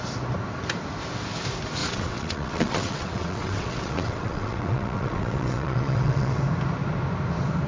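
Car cabin noise while driving slowly on a snow-covered road: a steady low engine and tyre hum, with scattered faint clicks and crackles.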